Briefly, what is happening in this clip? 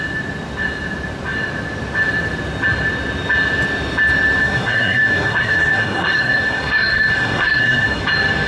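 Amtrak passenger train led by a Siemens ALC-42 Charger locomotive rolling through, with a crossing bell ringing in a steady run of strikes.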